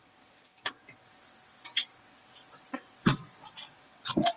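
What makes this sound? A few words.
trading cards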